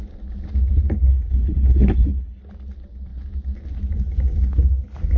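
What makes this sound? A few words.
footsteps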